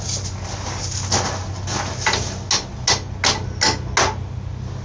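Metal hand tools striking and clicking against a Yamaha YZ80 dirt bike's engine during disassembly: five sharp metallic clicks, about three a second, some ringing briefly, over a steady low hum.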